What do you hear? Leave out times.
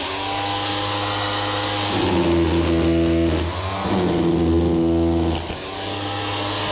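A Makita electric power tool, a hammer drill or breaker, chiselling out concrete blockwork and mortar.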